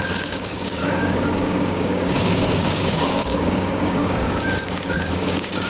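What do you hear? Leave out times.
Stick arc welding of a steel nut onto a hydraulic jack's oil-filler hole: the arc crackles and hisses in short runs that start and stop, over a steady low hum. A few faint bird chirps.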